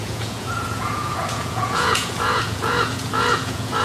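A crow cawing: five harsh caws in quick succession, about two a second, starting about two seconds in, after a few fainter calls.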